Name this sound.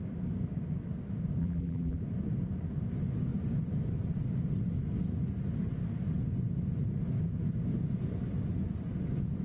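wind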